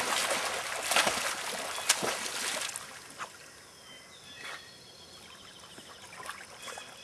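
Dog paddling and splashing through pond water, loud and choppy for about the first three seconds, then fading to faint water sounds as she swims off more calmly.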